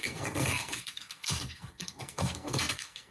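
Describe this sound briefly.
Handling noise from a small plastic object: irregular clicks, knocks and rustles.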